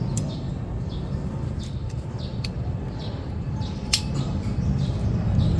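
A small bird chirps again and again over a steady low rumble, with a few sharp metallic clicks from a ratchet wrench working the oil filter cover bolts on a motorcycle engine. The loudest click comes a little after three and a half seconds in.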